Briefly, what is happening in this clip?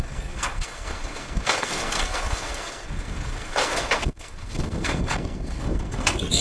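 Tractor engine running under work as the front loader lifts and lowers a cut-up steel trailer into a metal skip.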